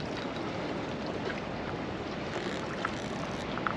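Steady wash of sea water against the rocks, with wind on the microphone and a few faint clicks.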